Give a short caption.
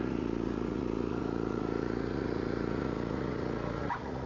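Honda HS724 tracked snowblower's single-cylinder engine running steadily.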